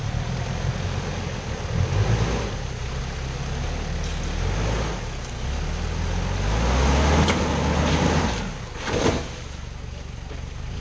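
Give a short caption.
Four-wheel-drive pickup's engine revving hard and easing off again and again as it claws out of a muddy rut, with tyres churning mud and water.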